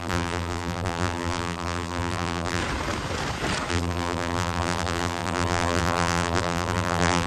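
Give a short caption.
Snowmobile running at speed over snow-covered ice: a steady rush of wind on the microphone over the engine and track noise.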